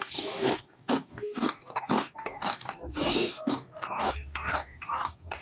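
Close-miked chewing of crunchy food: a quick, irregular string of sharp crunches and mouth sounds, picked up on a lapel microphone.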